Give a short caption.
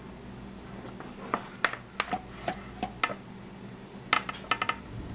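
Kitchen clatter.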